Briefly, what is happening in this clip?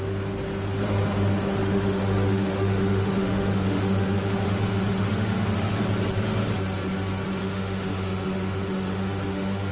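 Steady machinery hum.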